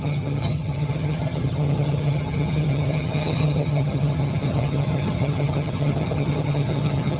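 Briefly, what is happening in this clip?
Engines running steadily at low speed: a New Holland 1545 combine harvester's engine travelling along a road, mixed with motorcycle engines close by.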